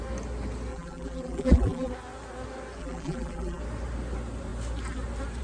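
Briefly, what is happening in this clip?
Honey bees buzzing steadily around an open hive.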